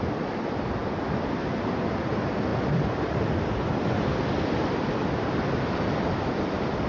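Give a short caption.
Whitewater rapids rushing and churning around an inflatable raft, a steady wash of moving water.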